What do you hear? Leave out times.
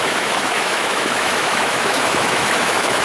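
Floodwater rushing steadily, a constant even rush of water with no breaks.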